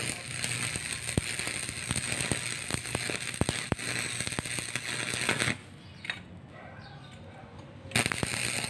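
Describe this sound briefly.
Stick (arc) welding on a steel pipe.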